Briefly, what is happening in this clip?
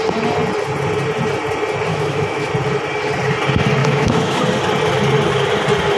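A steady mechanical hum, like a small electric motor, holding one constant mid-pitched tone throughout.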